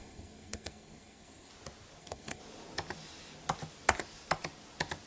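Typing on a 2017 MacBook Pro's butterfly-switch keyboard to enter a password: irregular light key clicks, a few at first, then coming more quickly from about three and a half seconds in.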